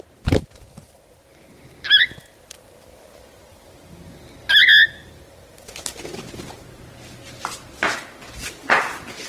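A cockatiel giving two short chirps, a couple of seconds apart, among sharp thumps near the start and softer knocks and rustles later on.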